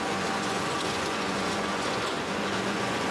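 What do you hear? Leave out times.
High-reach demolition excavator running steadily as it breaks up a concrete building, its engine hum under a continuous crackle and clatter of broken concrete and falling rubble.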